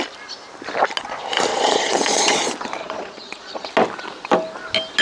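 Close-up eating sounds: slurping and sipping soup from a bowl held to the mouth. About three and a half seconds in comes a sharp knock as the bowl is set down on the wooden table, then a few light clinks of chopsticks against the dishes.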